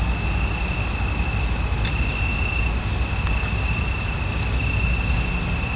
R. das Portas, Portugal - Insects at night
Braga, Portugal